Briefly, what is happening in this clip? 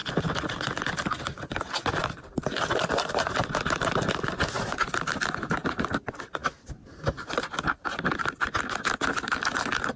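Plastic stirring stick scraping and clicking against a plastic tub as it whips body wash and torn cardboard pieces, the stage of mixing it until it turns bubbly and thick. A fast, unbroken run of small scrapes and ticks, with a few brief breaks.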